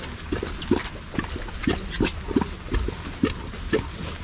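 Hydrothermal mud vent bubbling, in short low grunting blurps about two a second over a steady low rumble.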